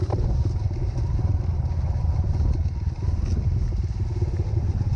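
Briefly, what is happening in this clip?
Trail motorcycle engine running as the bike rides over rough ground.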